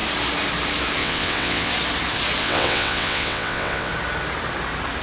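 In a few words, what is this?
hiss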